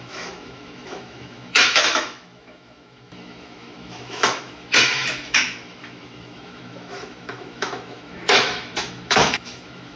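Small plant pots knocked off a toilet ledge by a cat, clattering one after another on a tiled bathroom floor: about half a dozen sharp knocks, the loudest about one and a half seconds in and near the end.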